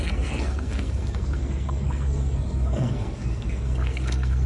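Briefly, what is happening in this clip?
Shallow water splashing and trickling as a hand reaches into it and a prawn is lifted out dripping, with scattered small sharp splashes over a steady low rumble.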